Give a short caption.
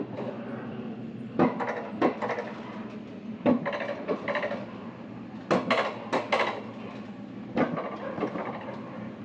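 Wiegand Alpine Coaster sled being hauled up the cable lift hill.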